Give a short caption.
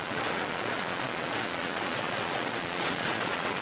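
Steady rushing of stream water, an even hiss with no breaks or changes.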